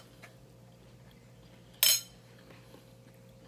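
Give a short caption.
Knife and fork laid down on a dinner plate.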